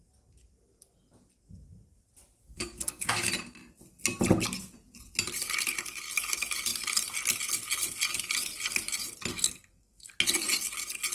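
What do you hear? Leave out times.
Red plastic spoon stirring a runny white slime mixture in a small glass bowl, fast scraping and clinking against the glass.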